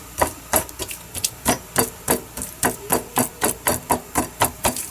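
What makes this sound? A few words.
fork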